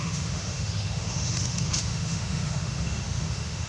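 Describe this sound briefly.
Outdoor background noise: a steady low rumble.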